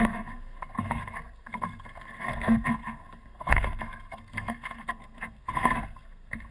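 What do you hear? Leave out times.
Stand-up paddle strokes.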